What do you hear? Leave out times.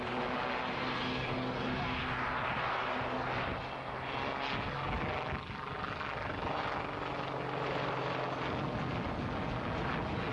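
Westland Lynx helicopter flying a display low overhead, a steady rotor and turbine drone.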